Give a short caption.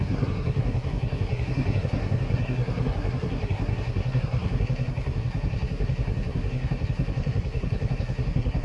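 Motorcycle engine running under way with wind noise.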